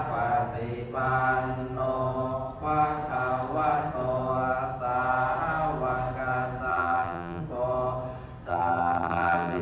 Phra Borom Maha Ratchawang, Phra Nakhon, Bangkok, Thailand - drone log 11/03/2013
Grand Palace, Hor Phra Monthian Dharma, prayers
(zoom h2, binaural